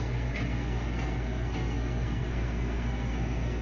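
Steady low background rumble with a few faint clicks, no speech.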